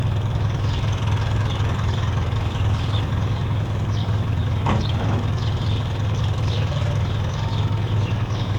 Ta'Zuta quarry, Dingli, Siġġiewi, Malta - quarry ambience
Ta'Zuta quarry, operates a ready mixed concrete batching plant and a hot asphalt batching plant, ambience from above
(SD702, AT BP4025)
Ħad-Dingli, Malta, 6 April 2017